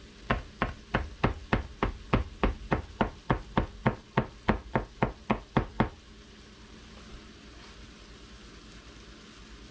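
Chef's knife chopping pickled jalapeño slices on a plastic cutting board: rapid, even knocks of the blade on the board, about three a second, stopping about two-thirds of the way through. A faint steady sizzle from the pot carries on after the chopping stops.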